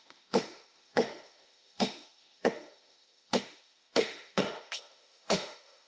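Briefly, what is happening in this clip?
Machete chopping into a fallen log for firewood.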